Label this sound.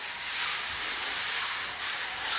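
ambient hiss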